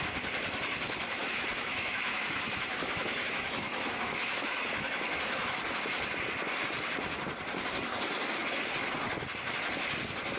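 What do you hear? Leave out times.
Carriages of a train hauled by the A1 Pacific steam locomotive Tornado, running at speed and heard from an open window: a steady rush of wind with wheel and rail noise.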